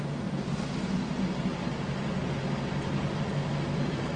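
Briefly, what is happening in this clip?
Vehicle engine running steadily, heard from inside the cab while driving, with tyre noise from the wet road.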